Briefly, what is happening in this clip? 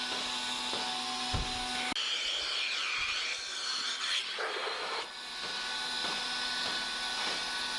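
Dairy milking parlour's vacuum system running: a steady hiss and hum from the vacuum pump and the milking units on the cows' teats.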